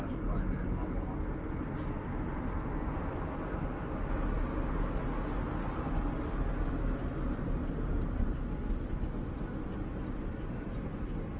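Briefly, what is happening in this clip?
Steady road and engine noise heard inside the cabin of a moving car.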